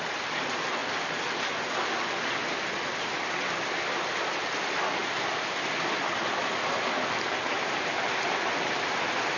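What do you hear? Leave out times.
Rain falling steadily onto a road and foliage, growing heavier and louder throughout.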